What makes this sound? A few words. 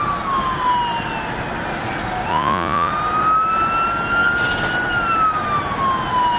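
siren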